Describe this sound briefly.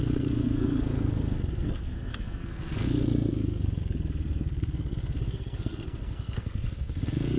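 Hawk 250 dual-sport motorcycle's single-cylinder four-stroke engine running under way, with a steady engine note.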